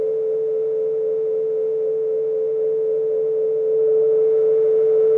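Electric piano holding two notes together as a steady, pure-sounding tone, driving the membrane for the laser pattern; about four seconds in it grows a little louder and brighter, then stops suddenly.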